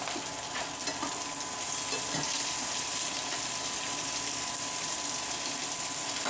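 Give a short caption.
Panko-breaded pollock fillets frying in a pan of oil: a steady sizzle and crackle. A few sharp clicks sound over it.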